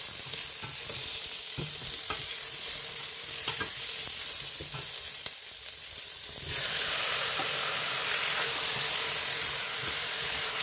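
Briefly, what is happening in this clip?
Onion and tomato pieces sizzling in oil in a stainless steel pot, stirred with a wooden spatula that clicks and scrapes against the pot.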